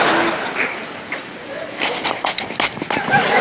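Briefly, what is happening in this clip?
Audience laughing in a hall, in two waves.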